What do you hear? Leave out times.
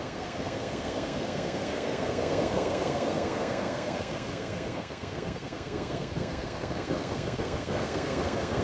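Heavy surf breaking and washing up a sandy beach, a continuous rush that rises and falls with each set of waves, with wind buffeting the microphone.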